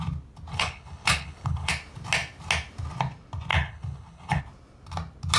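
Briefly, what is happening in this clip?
Kitchen knife cutting through a crumbly bubble bar and striking the cutting board.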